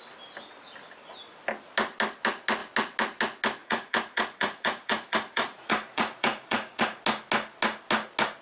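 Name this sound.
hammer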